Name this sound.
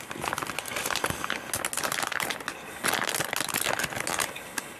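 plastic wrapper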